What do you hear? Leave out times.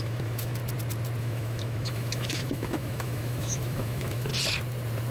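A pot of beef and bean-sprout soup boiling on a gas stove, with a silicone spatula stirring it. Scattered small clicks and pops and a few short scraping swishes play over a steady low hum.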